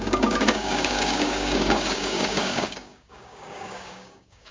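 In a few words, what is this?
juicer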